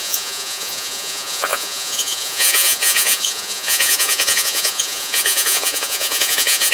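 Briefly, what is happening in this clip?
Bristle paintbrush scrubbing paint onto a cardboard shoebox in several stretches of quick, scratchy strokes, with a few sharp taps of the brush and paint dish.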